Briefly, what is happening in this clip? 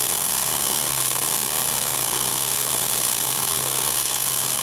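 MIG welding arc crackling steadily as the rod eye is welded back onto a hydraulic cylinder rod.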